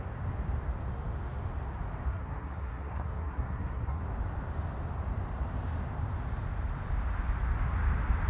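Regional jet's twin rear-mounted turbofan engines at takeoff thrust through the takeoff roll and lift-off: a steady, deep rumbling rush with no clear tones, growing a little louder near the end.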